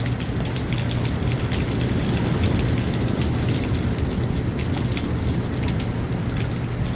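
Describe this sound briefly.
Moderate rain falling steadily in a storm, a dense patter of drops hitting and dripping on surfaces, with a steady low hum underneath.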